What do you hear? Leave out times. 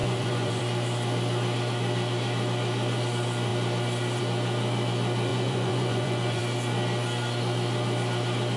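A 2x72 belt grinder running steadily, with the steel blade of a folding pocket knife held against the moving belt and being ground.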